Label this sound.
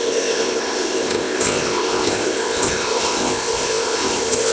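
hand mixer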